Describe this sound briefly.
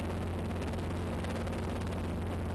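Light helicopter in flight, heard from inside the cockpit: the engine and rotors give a loud, steady drone with a constant low hum that holds its pitch.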